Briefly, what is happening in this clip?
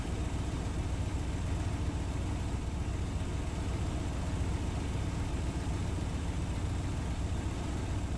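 Chevy engine idling steadily as it warms up from cold.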